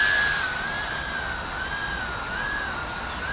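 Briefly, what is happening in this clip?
A JJRC H36 mini quadcopter's four tiny brushed coreless motors give a high, thin whine while it flies. The pitch rises and falls in small waves as it is flown.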